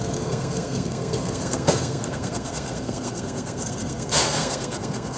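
A metal key scraping the latex coating off a scratch-off lottery ticket in quick repeated strokes, with a louder rasp about four and a half seconds in, over a steady low background rumble.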